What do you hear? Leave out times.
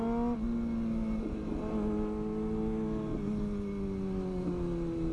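Kawasaki Ninja sportbike engine heard from the rider's seat, its revs rising and falling slowly through the turns, with a few short dips in pitch. A steady low rush of wind runs under the engine.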